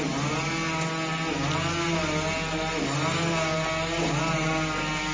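A small engine running steadily, its pitch swelling and falling back about once a second.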